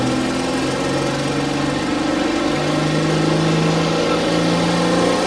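Dodge Ram pro stock diesel pulling truck idling while hooked to the sled before its pull, the engine note stepping up slightly about two and a half seconds in.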